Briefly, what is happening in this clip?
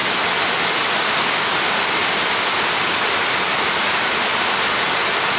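Waterfall on Lynn Creek pouring into a plunge pool: a steady, even rush of falling water.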